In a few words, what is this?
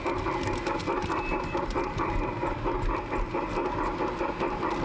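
model train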